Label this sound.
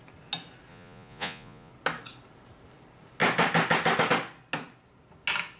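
frying pan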